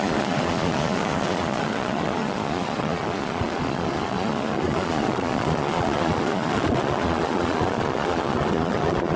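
Rough sea surf breaking along a sandy beach, a steady wash of waves heard from above. Wind buffets the microphone in sharp gusts about two-thirds of the way in and again near the end.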